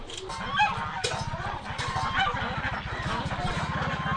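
A flock of domestic ducks and geese calling: many short, overlapping honks and quacks over a low, rapid pulsing drone.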